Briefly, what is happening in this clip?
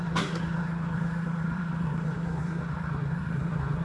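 A steady low hum.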